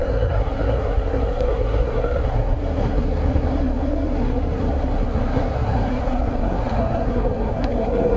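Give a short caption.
BMW R1200 GS Adventure's flat-twin engine at road speed, the bike cruising on a steady note.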